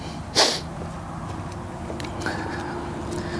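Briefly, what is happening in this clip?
Footsteps on concrete pavement over a steady low rumble that slowly grows louder.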